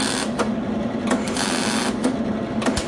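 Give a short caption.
MIG (wire-feed) welder arc crackling in short bursts of stitch and tack welds on car body sheet metal, with pauses between welds and a longer break early on. A steady hum runs underneath.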